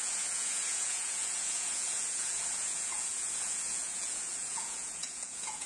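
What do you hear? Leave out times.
Wet onion paste hitting hot tempering oil in a nonstick kadhai: a loud sizzle that starts all at once and slowly dies down.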